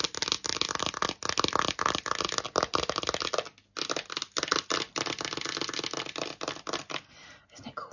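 Long acrylic nails tapping and scratching quickly on a phone case: a dense run of fast clicks and scrapes with a brief pause about three and a half seconds in, thinning out near the end.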